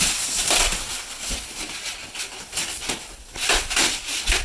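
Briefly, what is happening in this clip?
Handling noise of a large flat-screen TV being taken out of its plastic wrapping and lifted onto a wall bracket.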